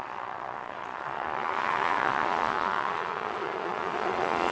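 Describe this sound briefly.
Lorries and cars passing at speed on a dual carriageway.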